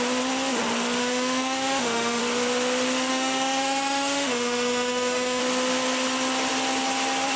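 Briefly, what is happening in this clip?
Onboard sound of the Toyota TS 040 Hybrid LMP1 prototype's 3.7-litre V8 at speed, heard from inside the car over steady wind and road hiss.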